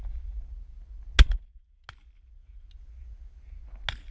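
A shotgun fired close by: one loud, sharp bang about one and a half seconds in, with a fainter sharp bang just after four seconds.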